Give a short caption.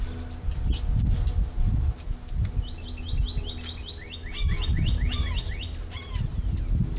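Songbirds singing.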